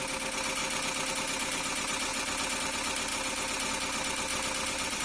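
International Harvester 152 slant-four engine idling steadily while its carburettor idle mixture is being set, pulling about 22 inches of vacuum.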